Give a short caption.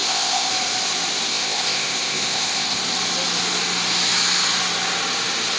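Electric-motor-driven vertical water pumps running: a loud, steady mechanical whir and hiss with a constant low hum.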